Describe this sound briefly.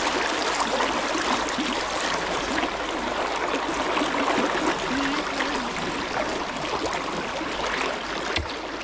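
Fast river current rushing and gurgling close by, steady throughout.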